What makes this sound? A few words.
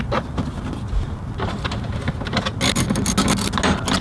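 hand tools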